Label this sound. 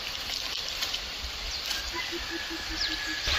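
dry leaves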